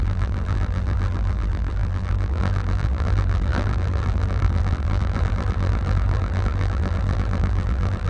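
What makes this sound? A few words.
car engine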